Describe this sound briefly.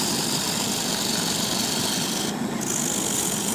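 Wood lathe spinning a segmented wooden vase blank while a hand-held turning tool cuts into it: a steady scraping hiss of the tool peeling off shavings over the lathe's running. The cutting breaks off briefly about a dozen times.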